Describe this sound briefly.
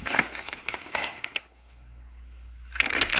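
Brown kraft packing paper and wrapping crinkling and rustling as a package is unpacked by hand, in uneven bursts with a couple of brief pauses.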